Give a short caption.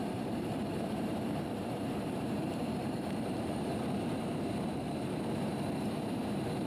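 Steady in-flight cabin noise of an Airbus A319: a constant rush of jet engines and airflow, heard from a window seat over the wing.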